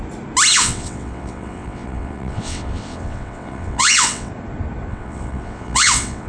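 Squeaky dog toy squeezed three times under a blanket, each squeak a short note that rises and falls in pitch. The squeaks come about three seconds apart, then two.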